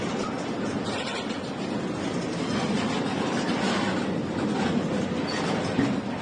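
Freight wagons carrying nuclear-waste casks rolling past on the rails: a steady rumble of steel wheels on track with scattered clicks.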